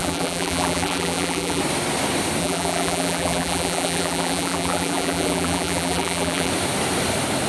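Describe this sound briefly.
SRK Smart Wash automatic rollover car wash running, its rotating brushes scrubbing a car's body amid water spray and the gantry's machinery, a loud, steady rushing noise.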